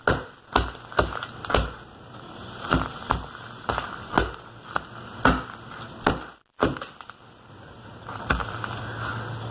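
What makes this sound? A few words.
slime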